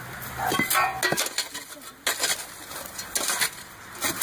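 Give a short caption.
Irregular rustles and clicks of dry milkweed stems and leaves being handled close by.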